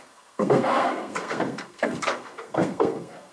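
Clunks and scraping of a battery management system (BMS) module being set and slid into place on top of a battery stack inside a metal battery enclosure: a series of sudden knocks, one of the sharpest near the end.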